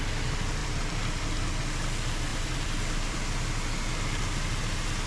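Rosenbauer airport fire truck pumping water through its roof turret: a steady, loud rush of the water jet over the low drone of the truck's engine driving the pump.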